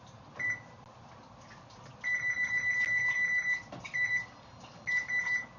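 Oven control panel beeping at one high pitch as its keys are pressed to set the preheat: a single short beep about half a second in, a long run of beeps in the middle, then several shorter beeps and groups of beeps.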